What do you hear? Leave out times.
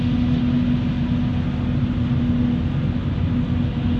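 Forage harvester and tractor engines running steadily under load, with the dense hiss of chopped maize being thrown through the harvester's spout into the trailer.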